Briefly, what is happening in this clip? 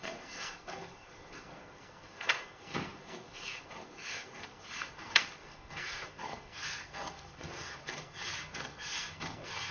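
Tailor's scissors cutting through coat fabric: a run of irregular short snips and fabric rustle, with a few sharper knocks of the shears against the cutting table.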